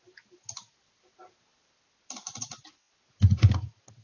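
Computer keyboard typing and clicking: a few faint taps, a cluster of keystrokes past the middle, and a louder burst of clicks with a low thud near the end.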